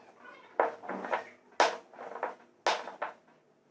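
Three sharp knocks on a stone countertop, about a second apart, each with a short clattery tail, as dough rounds are cut and handled.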